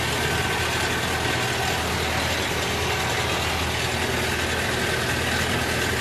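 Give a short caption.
The outrigger fishing boat's Mitsubishi 4DR5 four-cylinder diesel engine running steadily under way, a continuous loud drone.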